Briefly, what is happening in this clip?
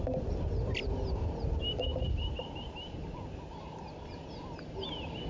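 Wild birds calling outdoors.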